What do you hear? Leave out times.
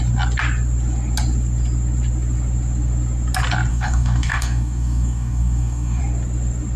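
Computer keyboard keys being pressed in bursts.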